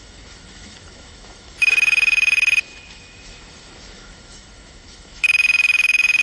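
Telephone ringing twice, each ring a rapid trill about a second long, with a pause of about two and a half seconds between rings.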